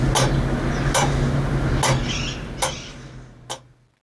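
Tower clock movement of the Shams-ol-Emareh clock ticking, a sharp tick a little under once a second, five in all, over a low steady hum. The sound fades away near the end.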